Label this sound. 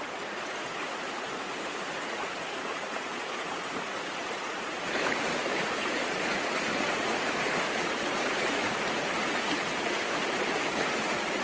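stream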